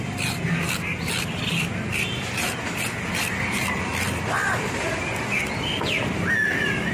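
Small knife scraping the skin off a white radish (mooli) in quick repeated strokes, about three a second, to clean it. In the second half, a few short bird calls are heard.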